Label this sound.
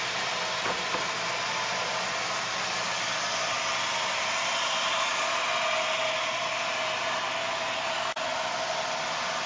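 saw machine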